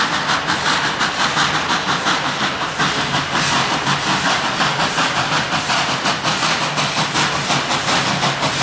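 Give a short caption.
Steam locomotive running with its train.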